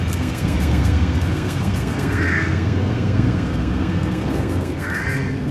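A crow cawing twice, the two short calls about two and a half seconds apart, over a steady low background rumble.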